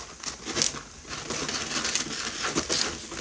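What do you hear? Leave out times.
Kitten scratching and raking pellet cat litter in a plastic litter box.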